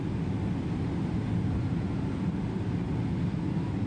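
Steady low rumble inside the cabin of a Boeing 777-300ER lined up on the runway before takeoff, its GE90-115B engines running.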